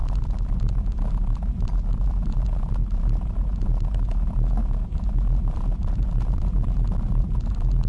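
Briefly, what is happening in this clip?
Wind buffeting the camera's microphone as the bike rolls along a dirt road, a steady low rumble with a constant rattle of small clicks from the bumpy surface.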